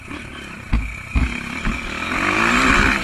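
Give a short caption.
Honda CRF230 dirt bike's single-cylinder four-stroke engine, heard from onboard, revving up and down as the rider opens and shuts the throttle around a motocross track. It comes with wind rush and scattered knocks from the bike hitting the track.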